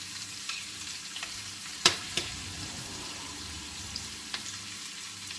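Sliced chicken frying in hot oil with garlic and onion in a wok: a steady sizzle with small pops, and two sharp knocks about two seconds in as the chicken goes into the pan.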